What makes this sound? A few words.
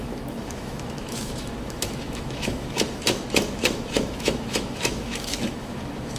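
screwdriver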